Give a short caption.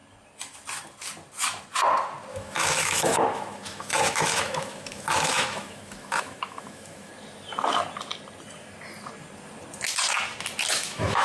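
Steel cleaver chopping onion on a wooden cutting board: sharp, crisp chops of the blade through the onion onto the board, coming in irregular bursts with short pauses between them.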